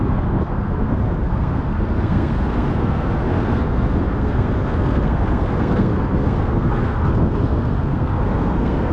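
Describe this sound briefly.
Car driving on city streets: steady tyre and road noise with engine sound, swelling a little now and then.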